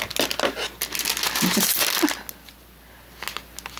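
Clear plastic packaging bag crinkling as it is handled, a dense run of crackles for about two and a half seconds, then a few faint separate clicks.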